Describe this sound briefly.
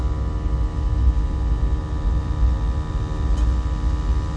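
Steady low rumble and hum of a firing Burnham atmospheric gas boiler, its burner running with a strong chimney draft.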